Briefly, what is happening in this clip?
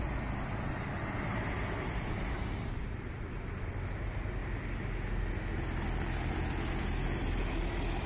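City buses running through a roundabout.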